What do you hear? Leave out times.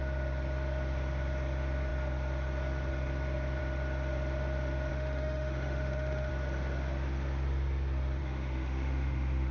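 John Deere 1025R subcompact tractor's three-cylinder diesel engine running steadily.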